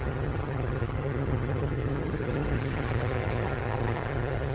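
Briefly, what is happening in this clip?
Motorcycle being ridden along a road.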